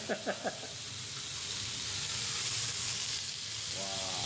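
Chicken pieces frying in olive oil in a stainless steel frying pan: a steady sizzling hiss.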